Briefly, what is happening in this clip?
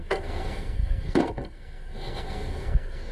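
Car ramps being pulled free and set down.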